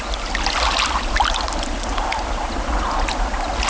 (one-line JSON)
{"title": "Newton Stewart, UK - Portyerrock Bay, near Isle of Whithorn, 24 August 2021", "date": "2021-08-24 14:00:00", "description": "It was a very sunny and warm day when I recorded this, and I actually got sunburn from sitting out for too long. This section of coast is very sheltered, and there isn't much of a beach so the waves, such as they are, just lap against the shore. It's very peaceful, and traffic using the road in this area is minimal. The area is surrounded by farm land, and towards the end of the track you can hear a sort of breathing and rustling sound from the left side. This is a cow that had wandered over to say hello, and started eating the grass nearby. Recorded 24 August 2021, using the Sony PCM D100 and Audio Technica AT8022 stereo microphone.", "latitude": "54.72", "longitude": "-4.36", "altitude": "8", "timezone": "Europe/London"}